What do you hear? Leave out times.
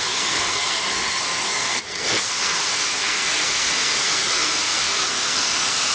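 Jigsaw with a carbide blade cutting through 2 mm steel plate.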